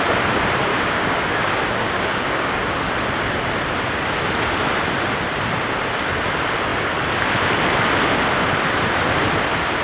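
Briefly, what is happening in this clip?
Gentle surf of a calm sea breaking far out beyond wide low-tide sand flats.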